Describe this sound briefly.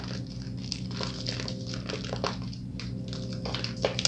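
Wet squishing and crackling of thick soap lather as hands rub and squeeze a bar of soap, in quick irregular strokes.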